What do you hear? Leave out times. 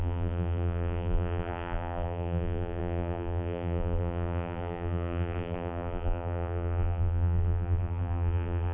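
Boeing 737-800's CFM56 jet engines running as the airliner taxis.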